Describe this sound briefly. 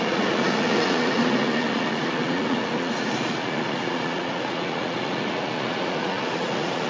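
Avanti West Coast Class 390 Pendolino electric multiple unit running slowly past the platform.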